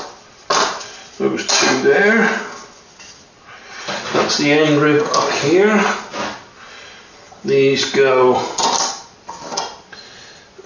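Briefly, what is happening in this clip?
Thin wooden wing ribs of ply and balsa clattering as they are handled and laid down on a building board: scattered sharp clicks and light knocks throughout. A man's voice comes in at times between them.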